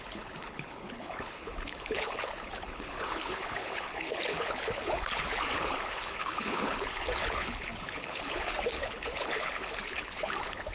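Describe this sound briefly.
Water flowing and gurgling, with an irregular rise and fall and a few small sharp clicks.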